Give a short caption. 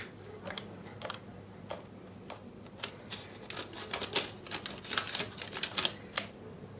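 Fingertips pressing grooves into soft pide dough on a parchment-lined baking tray.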